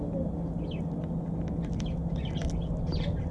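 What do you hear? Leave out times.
Small birds chirping in short, scattered notes over a steady outdoor background.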